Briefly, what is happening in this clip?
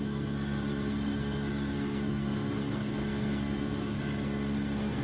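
Rolls-Royce RB211 turbofan of a Boeing 757-200 heard from inside the cabin beside the wing: a steady, even drone with a low rumble and several constant humming tones, one of them higher-pitched, as the jet climbs.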